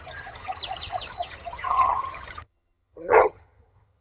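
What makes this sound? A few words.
animal, dog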